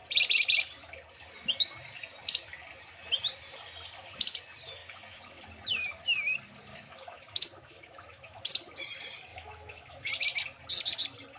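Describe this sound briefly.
Caged flamboyan songbird singing.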